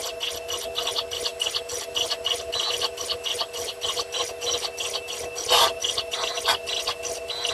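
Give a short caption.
CNC router drawing with a pen on plywood: its stepper drives hum steadily while the pen tip scratches and ticks against the wood in quick short strokes.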